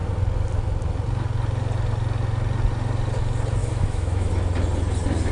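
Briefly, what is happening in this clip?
Motorcycle engine running as the bike rides along a rough dirt road, its low note steady with a few shifts in pitch.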